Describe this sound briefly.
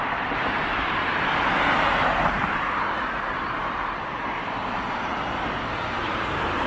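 City street traffic: cars and heavier vehicles passing close by, the noise swelling and easing as they go.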